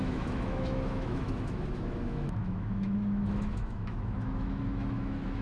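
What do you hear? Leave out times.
BMW E46 track car's engine heard from inside the cabin under hard driving on a circuit. The engine note climbs and falls repeatedly.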